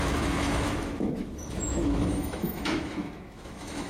Kraaienest, Zaandam, Netherlands - Inside the Jonge Schaap sawmill.
Het Jonge Schaap is the wooden wind powered sawmill, located in the Zaanse Schans, in the municipality of Zaanstad. The original mill was built in 1680 and demolished in 1942. In 2007, a replica of the mill at between the mills "De Zoeker" and "De Bonte Hen" was built. The velocity of the saw depends on the wind. It was rather mild weather.